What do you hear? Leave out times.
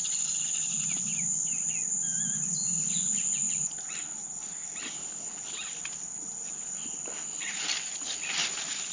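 A steady, high-pitched insect drone runs throughout, with brief rustles of leaves and handling now and then.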